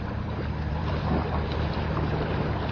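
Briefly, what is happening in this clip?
Sea water washing and lapping against the concrete blocks of a breakwater, a steady, even noise with a low rumble under it.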